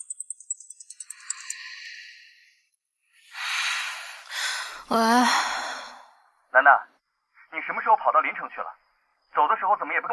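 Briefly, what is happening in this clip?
A woman's drowsy sighs and breaths.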